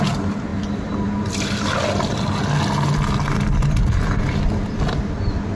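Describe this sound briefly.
Fresh milk poured in a steady stream from a steel bucket into a steel measuring mug set in a plastic milk can, swelling a few times in level.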